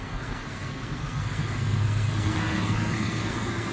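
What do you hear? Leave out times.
A road vehicle passing by on the street.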